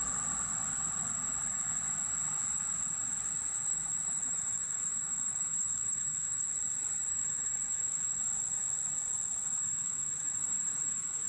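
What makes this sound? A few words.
ambience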